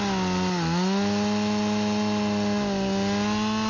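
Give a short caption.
Chainsaw cutting into a redwood log.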